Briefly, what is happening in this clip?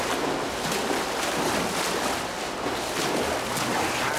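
Two swimmers sprinting freestyle, their arm strokes and kicks churning and splashing the pool water, with sharp slaps of hands hitting the surface now and then.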